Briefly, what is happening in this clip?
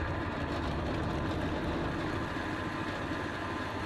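Pillar drill press running steadily, its bit cutting holes through a thin aluminium sheet backed by wood.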